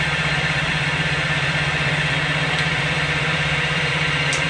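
Vertical machining centre milling a metal block with an 8 mm end mill: steady spindle and cutting noise over a low machine hum, with a couple of faint ticks.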